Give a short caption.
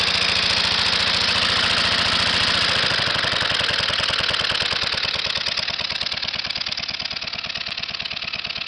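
1928 Lindsay portable air compressor with its single-cylinder Briggs & Stratton Model Q engine running.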